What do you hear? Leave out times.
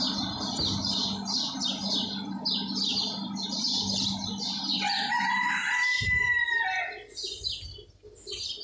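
Small birds chirping rapidly and continuously.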